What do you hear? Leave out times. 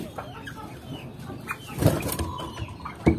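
Poultry calling in the background.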